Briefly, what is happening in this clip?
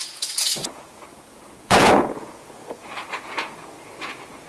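Objects knocking and clattering on wooden furniture.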